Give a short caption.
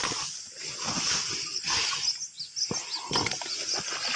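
Wet grass rustling and water splashing as a perforated PVC-pipe eel trap is pulled by hand out of swampy grass, in irregular noisy bursts. A steady high insect drone runs underneath.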